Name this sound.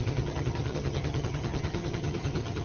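vehicle engine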